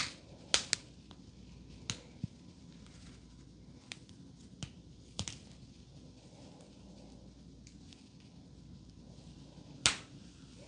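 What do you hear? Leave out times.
Close-miked hair handling as long, thick hair is gathered and twisted up at the crown.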